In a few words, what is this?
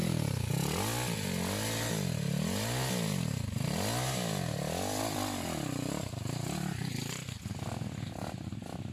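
dirt bike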